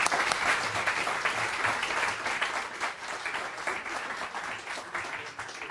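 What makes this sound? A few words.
applause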